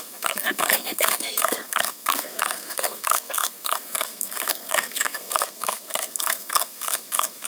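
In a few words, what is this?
scissors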